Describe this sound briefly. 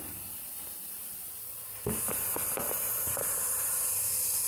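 Running water hissing steadily.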